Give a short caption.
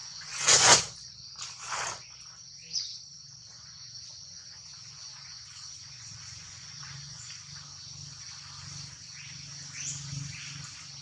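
Steady high-pitched drone of insects in the surrounding trees.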